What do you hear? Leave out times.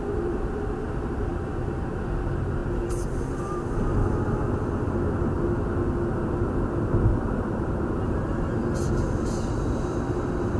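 Steady road and engine rumble inside a Mercedes car's cabin at motorway speed, with a few faint ticks.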